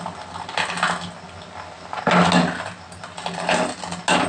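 Metal ladle and steel bowl clattering and scraping against a metal cooking pot: several short knocks, the loudest about two seconds in and a few more near the end.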